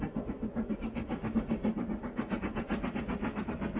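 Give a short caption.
The Jacobite's steam locomotive hauling its passenger train past, with a rapid, regular beat that carries on steadily.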